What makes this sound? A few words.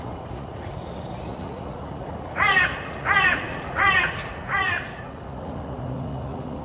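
crow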